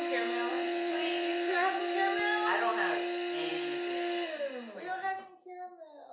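Built-in grinder of a grind-and-brew coffee maker running loudly at a steady pitch as it grinds the coffee, then cutting out about four and a half seconds in and winding down. Laughter over it.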